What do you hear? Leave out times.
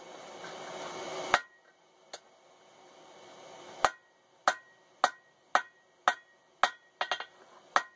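Blacksmith's hammer striking red-hot mild steel bar stock on an anvil, forging the boss of a tong half.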